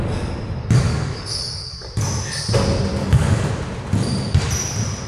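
Basketball bouncing on a hard indoor court, about once a second, each thud echoing in the big hall.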